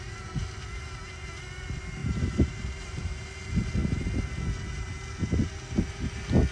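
DJI Mavic Mini (first generation) hovering a few feet off the ground, its propellers giving a steady hum. Irregular low gusts buffet the microphone, stronger in the second half.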